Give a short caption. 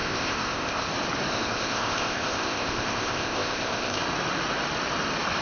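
Steady rush of water gushing into a pond from an underwater inflow.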